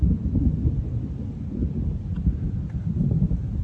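Thunder rumbling low, rolling on without a break.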